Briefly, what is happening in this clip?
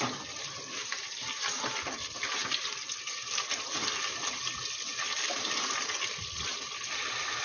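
Mutton curry sizzling in an open pressure cooker pot as it is stirred with a silicone spatula: a steady frying hiss.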